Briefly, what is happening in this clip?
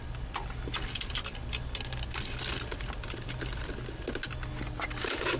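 Irregular clicks, knocks and scraping as the chipboard cabinet of a table radio is taken apart by hand with a screwdriver, its top panel lifted off and the chassis freed from the case.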